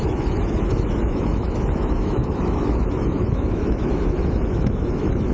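Wind buffeting the microphone of a bike-mounted Insta360 ONE X2 action camera while the gravel bike is ridden: a steady, low rumbling noise.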